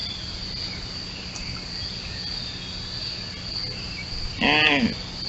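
Steady high-pitched trilling of night crickets. About four and a half seconds in, a short animal call rises and falls in pitch, rich in overtones, lasting about half a second.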